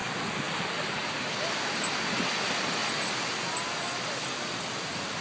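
Steady rushing noise of wind and shallow water at the shore.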